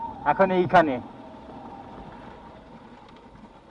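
A man speaks briefly at the start. After that a motorcycle engine runs steadily and fairly quietly at low speed.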